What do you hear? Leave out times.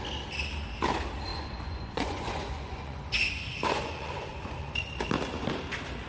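Tennis rally on a hard court.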